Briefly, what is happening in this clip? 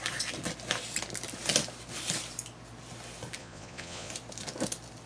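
A cardboard shipping box being opened by hand: scissors cutting through the packing tape, the box scraping and shifting on the table, and the flaps pulled open with a rustle of packing paper.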